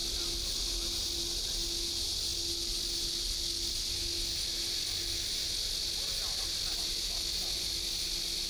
大海里, Dayuan Dist., Taoyuan City - Cicadas and the plane
Cicadas and Birds sound, Near the airport, take off, Many people are watching the plane